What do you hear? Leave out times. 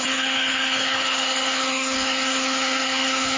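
GLEN electric hand blender running steadily, its motor giving a constant whine as the blade whips raw eggs to a froth in a glass bowl.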